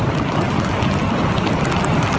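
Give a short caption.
Steady rain falling on a river and a sandy bank, with scattered single drops ticking close by over a low, steady rumble.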